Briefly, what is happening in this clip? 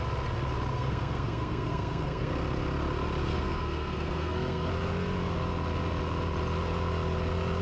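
Dirt bike engine running under way at a steady moderate speed. Its note holds and lifts slightly.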